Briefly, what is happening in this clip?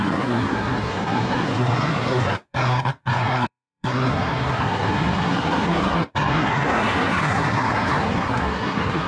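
Road traffic going by.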